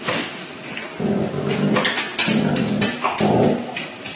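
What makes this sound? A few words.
dog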